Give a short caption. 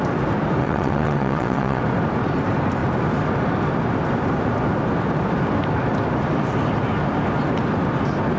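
Steady cabin noise of an Airbus A350-900 in cruise: the even roar of airflow and engines.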